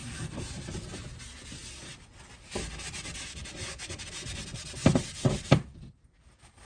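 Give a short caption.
Paper towel rubbing oil over a cast iron Griswold No. 9 griddle, a steady scratchy wiping, while a thin coat of oil goes on for seasoning.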